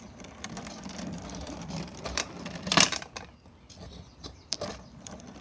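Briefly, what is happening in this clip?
Marble-run automaton driven by a small gear motor: a low steady hum and constant light ticking from the mechanism, with glass marbles clicking along the run.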